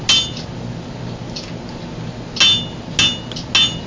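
Hand hammer striking a red-hot 4140 steel axe head on the anvil, drawing out its ears: one blow, a pause of about two seconds, then three blows about half a second apart, each with a short metallic ring.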